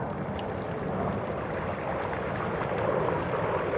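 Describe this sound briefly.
Continuous swishing and gurgling of floodwater as something moves through it.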